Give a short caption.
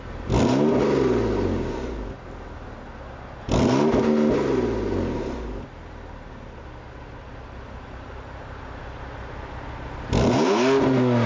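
BMW M3 CS's twin-turbo straight-six running through a Frequency Intelligent valved exhaust.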